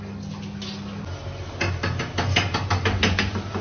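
A quick run of sharp metallic clicks and clatters at a kitchen stove and its metal pan, starting about halfway through, over a steady low hum.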